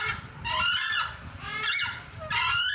Sound effects > Animals
Waterfowl - Southern Screamers
Recorded with an LG Stylus 2022. These are screamers, close relatives of ducks and geese, and they're from South America.
bird, fowl, jungle, screamer, south-america, southern-screamer, waterfowl